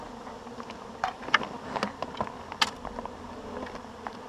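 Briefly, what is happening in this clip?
A honeybee swarm humming steadily, with short louder buzzes now and then from single bees.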